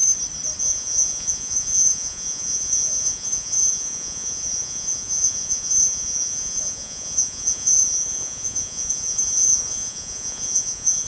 Ln., Haipu Rd., Xiangshan Dist., Hsinchu City - Insects
Insects sound, Dog sounds, Zoom H2n MS+XY
Xiangshan District, Hsinchu City, Taiwan, 21 September